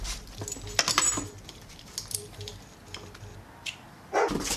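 Metal leash and harness clips clinking and jangling in a few separate clinks as they are handled. Near the end the Berger Picard gives a loud bark, the loudest sound here.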